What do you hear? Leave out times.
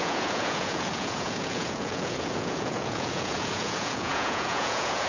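Helicopter in flight heard from inside the cabin: engine, rotor and airflow noise blending into a steady, even rush.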